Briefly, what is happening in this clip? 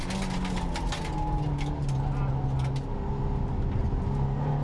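Suzuki Swift rally car engine at high revs under hard driving, heard inside the cabin, its pitch rising and dropping as it shifts gears.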